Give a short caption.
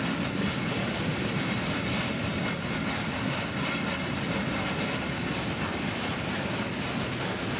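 Open-top freight wagons of a DB Cargo goods train rolling past close by: a steady rumble and clatter of steel wheels over the rails.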